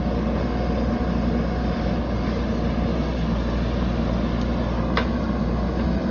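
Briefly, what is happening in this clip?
JCB backhoe loader's diesel engine running steadily under load as the backhoe digs a trench, with a few sharp clanks from the bucket and arm.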